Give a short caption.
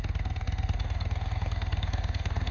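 2009 Harley-Davidson Heritage Softail's air-cooled V-twin engine running steadily at idle through its chrome exhaust.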